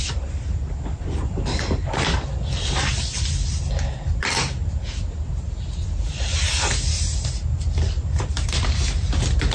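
Hands handling cardboard packaging: faint rustling with a few short clicks and knocks, the loudest about halfway through.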